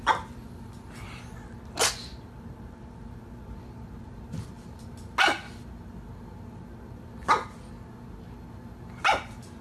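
A pug lying asleep on its side gives five short barks in its sleep, spaced irregularly about two to three seconds apart; the one in the middle is the loudest.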